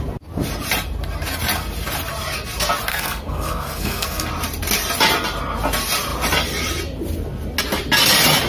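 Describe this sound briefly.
Hollow white-painted steel tubes of a flat-pack table frame clanking, rattling and scraping as they are handled and knocked together.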